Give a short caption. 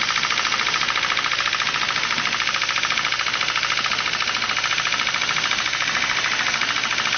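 LEGO-built vacuum engine running, its plastic parts clattering in a fast, steady rhythm that kinda sounds like a diesel.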